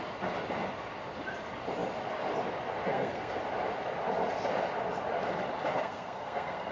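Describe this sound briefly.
Electric commuter train running, heard from inside the passenger car: a steady running rumble with a few sharp clacks.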